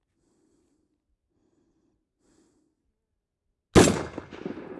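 A single .308 rifle shot from an ADM UIC-10A battle rifle about four seconds in, its report echoing and dying away over the next second. Before it, a few soft breaths from the shooter.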